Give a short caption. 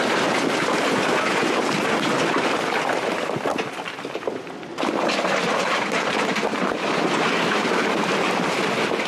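Load of soil and stones pouring and tumbling out in a continuous rushing, crackling clatter.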